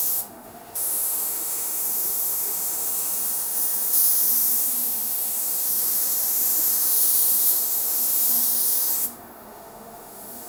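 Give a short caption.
Gravity-feed automotive paint spray gun hissing as compressed air atomises the paint.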